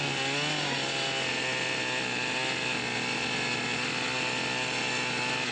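Chainsaw running at a steady, high speed while cutting through wall framing lumber. Its pitch drops just before the end as the throttle is let off.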